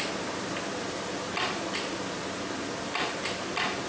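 Push-button clicks on a magnetic-loop antenna controller: the DOWN button tapped five or six times at uneven spacing, starting about one and a half seconds in, stepping the loop's tuning capacitor down to lower a high SWR.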